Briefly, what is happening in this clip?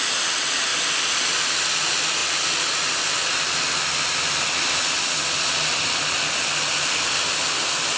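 Dornier 328 airliner's engines running steadily as the aircraft taxis and turns on the apron: a constant, even engine noise with a hiss and a faint low hum that holds at one level.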